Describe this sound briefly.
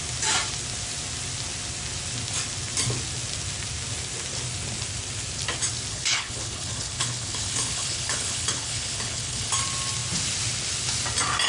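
Food sizzling on a hot steel teppan griddle, cabbage and noodles for Hiroshima-style okonomiyaki frying, with frequent short clicks and scrapes of metal spatulas on the griddle.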